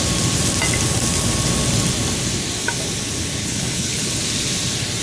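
Raw beef burger patties sizzling steadily on a preheated ridged grill pan as more are laid down with tongs, the sizzle easing slightly later on; a few faint clicks. The sizzle is the sign of a properly preheated pan.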